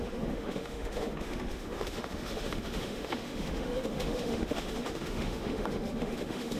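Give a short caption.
Mountain bike rolling over a trail: a steady rumble of tyres and wind noise, with frequent small clicks and rattles.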